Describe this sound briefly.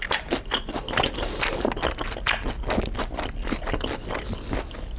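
Close-miked crunching and chewing of crispy deep-fried pork belly (lechon kawali), in many irregular crisp bites throughout.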